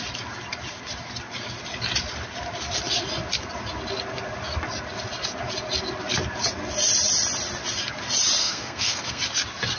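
Gloved hands rubbing and handling a plastic toy bison figure as it is turned over, with faint scattered clicks. Two louder rustles come about two-thirds of the way in.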